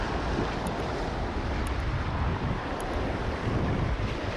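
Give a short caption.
Small waves washing in and breaking over a rocky shoreline, a continuous surging wash of surf. Wind rumbles on the microphone underneath.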